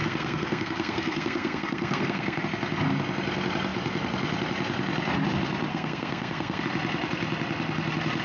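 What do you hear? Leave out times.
Engine-driven soil compactor running with a fast, steady pounding rhythm as it tamps down the trench soil, over the running of heavy roadworks machinery.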